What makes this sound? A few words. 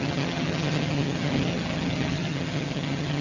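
lawn mower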